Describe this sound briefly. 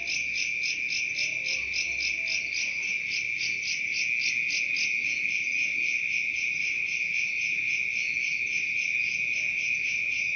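Night insect chorus.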